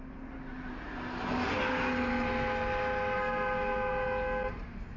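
Car horn held in one long blast of about three seconds, starting a little under two seconds in, over the low rumble of the car and traffic.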